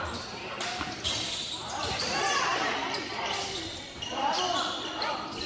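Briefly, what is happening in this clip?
A basketball being dribbled and bounced on a hardwood gym floor during play, with voices shouting and calling. The sound echoes in a large gym hall.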